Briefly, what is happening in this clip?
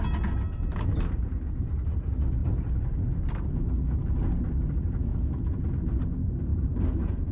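Two-axle vintage tram running along the track, heard from the driver's cab: a steady low rumble from the wheels and running gear.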